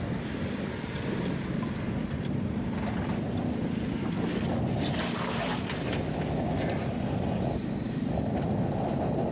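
Off-road vehicle engine running steadily on a dirt trail, with wind buffeting the microphone and a few short knocks and clicks about halfway through.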